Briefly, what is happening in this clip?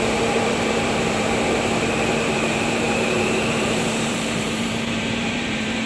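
CNC metal spinning machine running with a steady hum.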